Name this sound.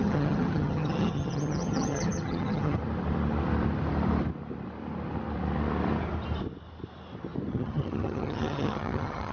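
traffic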